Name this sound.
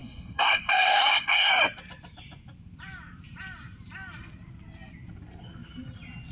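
rooster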